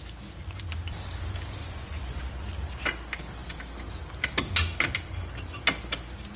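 Large pliers clicking and knocking against a front disc brake caliper as its piston is squeezed back into the bore: a few scattered sharp metallic clicks, loudest about four and a half seconds in, over a steady low hum.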